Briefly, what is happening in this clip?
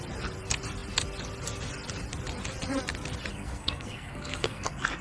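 A flying insect buzzing steadily, with a slightly wavering hum. Over it come frequent sharp clicks and crackles as charred grilled crocodile meat is torn apart and eaten.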